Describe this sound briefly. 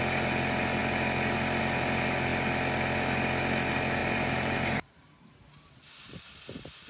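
Air compressor running steadily while compressed air hisses through the air chuck into a scooter tire after a valve stem replacement. It cuts off suddenly.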